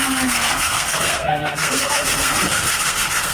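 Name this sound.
scraping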